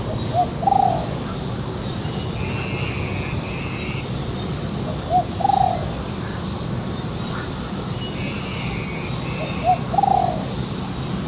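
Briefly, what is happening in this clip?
Wetland insect chorus: a steady high-pitched drone.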